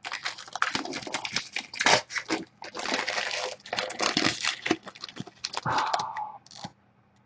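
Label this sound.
foil wrapper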